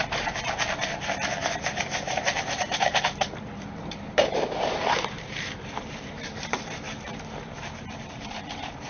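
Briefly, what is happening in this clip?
Salt being tossed by hand onto a concrete walk: a dense gritty patter and scraping of granules that comes and goes in several bursts.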